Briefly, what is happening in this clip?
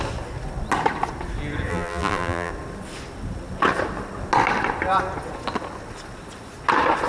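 A frontenis rally: rubber ball struck with rackets and slapping off the frontón wall, sharp cracks with a short echo, often in quick pairs.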